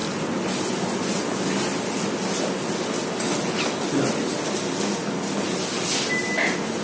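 Indistinct murmur of people's voices in a room, with no clear words. A short, high, steady tone ending in a click sounds about six seconds in.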